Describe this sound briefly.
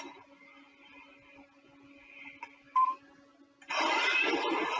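A faint hum with a click.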